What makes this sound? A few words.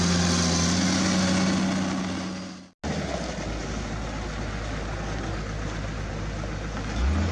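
excavator engine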